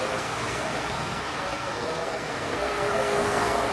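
Recirculation booster pump running steadily, with water moving through the piping. A faint steady hum comes in about three quarters of the way through.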